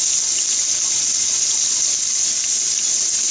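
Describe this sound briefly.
Pork belly and vegetables sizzling steadily in hot oil in a frying pan.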